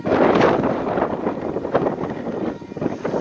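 Wind buffeting the microphone in uneven gusts, with vehicle noise behind it as traffic passes over the level crossing.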